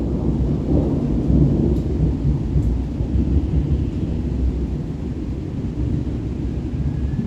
Sound effects > Natural elements and explosions
THUN-Samsung Galaxy Smartphone, MCU Thunder Booms, Rumbles Nicholas Judy TDC
Thunder booms and rumbles.
boom, Phone-recording, rumble, thunder